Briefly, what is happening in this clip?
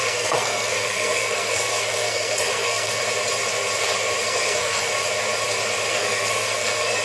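Electric stand mixer running steadily, its whisk beating eggs and sugar until pale and fluffy. A few knocks on the counter come through.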